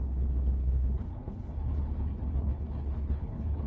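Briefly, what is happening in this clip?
Road and engine rumble inside a moving pickup truck's cab, a steady low drone.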